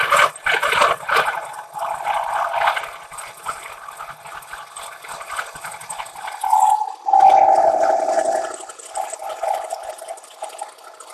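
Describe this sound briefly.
Insert face mill on a converted metal planer cutting along a steel bar: a steady cutting hum with a hiss of flying chips.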